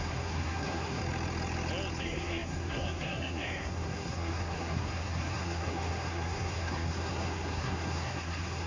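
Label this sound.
diesel engine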